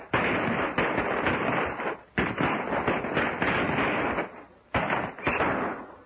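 Gunfire in a film shootout: a string of sharp shots, each trailing a long echoing tail. They come close together at first, then at gaps of a second or two.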